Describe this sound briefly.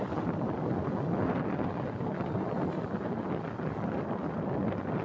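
Steady wind rushing over the microphone of a moving vehicle, mixed with road and engine noise.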